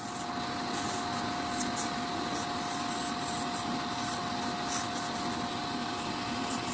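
Electric podiatry drill with a white rounded buffing bit running at a steady pitch and grinding down thick heel callus, a continuous rubbing, sanding sound.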